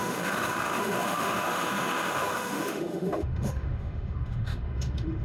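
Proxxon mini lathe running steadily with a whine and hiss as it takes a light cut on a rebar shaft. It stops about two and a half seconds in and is followed by a few light clicks.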